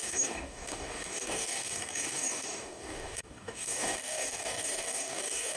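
Bicycle disc brake rotor turning against a slightly dragging caliper. There is a light, fast rhythmic ticking at first, then from about four seconds in a steady scraping hiss of the pads rubbing the rotor. The brake is not yet fully clear of the rotor.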